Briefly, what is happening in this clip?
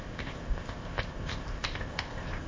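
Eating sounds: scattered sharp clicks of a metal spoon and soft mouth noises as braised beef bone marrow is scooped and eaten, over a steady low rumble.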